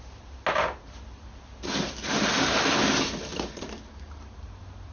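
Hands rummaging through foam packing peanuts in a cardboard box, a rustling crunch lasting about a second and a half, as a small plastic vial is dug out. A short sharp knock comes just before it, under a second in.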